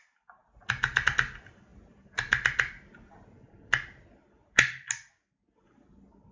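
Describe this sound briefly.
A HEMA handheld embossing label maker being worked by hand.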